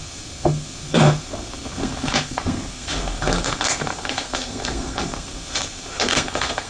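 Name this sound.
cough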